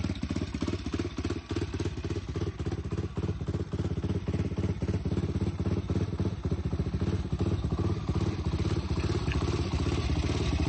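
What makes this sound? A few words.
motorcycle engine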